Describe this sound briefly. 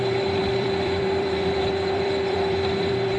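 Metal lathe running steadily with its chuck spinning a bushing blank: a steady machine hum with a fainter high whine over it.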